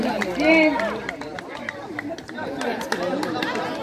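Many voices of volleyball spectators and players talking and calling out over one another, with one loud shout a little under a second in.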